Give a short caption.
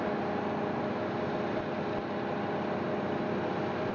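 Engine of a Hyster heavy forklift running steadily.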